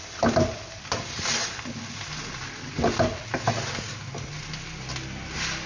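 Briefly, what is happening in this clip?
Spatula scraping and knocking against a wok as srundeng, grated coconut with meat, is stirred and dry-fried, over a faint sizzle. The knocks come irregularly.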